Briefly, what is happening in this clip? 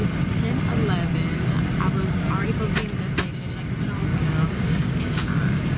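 Steady low drone of airliner cabin noise, the jet engines and air rushing past, with faint voices underneath.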